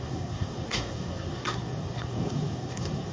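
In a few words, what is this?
hands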